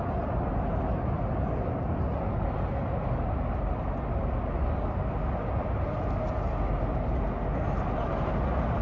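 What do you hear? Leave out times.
Steady rumble of city road traffic, with faint indistinct voices.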